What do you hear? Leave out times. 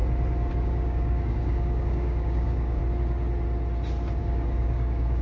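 Semi truck's diesel engine and tyre noise droning steadily inside the cab while cruising, with a low rumble and a constant hum.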